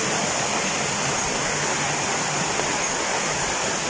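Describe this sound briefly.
Steady rush of a stream's flowing water.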